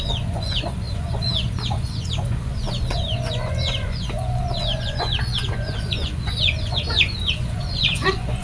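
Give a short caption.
Chickens clucking in a low, wavering run, with a dense stream of rapid, high, falling chirps over it.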